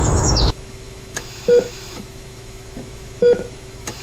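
Outdoor woodland ambience with bird calls cuts off abruptly under a second in, giving way to a hospital patient monitor beeping steadily, one short beep about every second and three quarters, over a faint steady hum.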